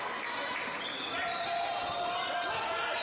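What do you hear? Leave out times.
Live basketball play in a gym: the ball bouncing on the hardwood court, under a steady mix of indistinct voices from players and sideline, echoing in the large hall.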